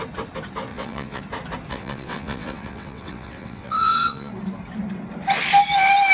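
Double-headed narrow-gauge steam locomotives working a goods train: steady exhaust beats about four a second. About four seconds in comes a short, high steam-whistle blast, then near the end a longer, lower whistle, the loudest sound, which cuts off sharply.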